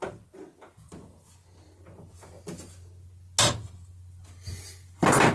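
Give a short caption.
Hammer blows on a wooden boat's planking while riveting the lapped planks.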